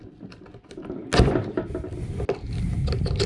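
Oyster knife worked into the hinge of an oyster shell: clicks, knocks and scraping of blade on shell. From about a second in there is a heavy close rumble of handling noise from the camera held in the mouth.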